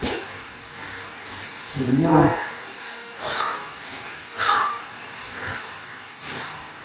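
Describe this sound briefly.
A man breathing hard after burpees.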